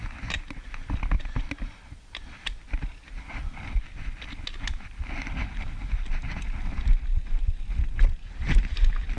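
Mountain bike ridden down a dirt forest trail: tyre noise, rattling of the bike and wind buffeting the microphone, broken by many sharp clicks and knocks over bumps. It grows louder with harder knocks near the end, as the bike rolls onto a wooden plank boardwalk.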